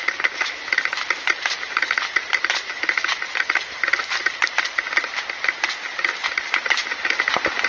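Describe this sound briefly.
Footsteps on a concrete sidewalk with carried gear clicking and rattling at each step: a dense, irregular run of small sharp clicks over a faint steady high hum.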